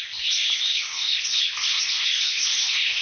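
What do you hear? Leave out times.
A flock of budgerigars chattering.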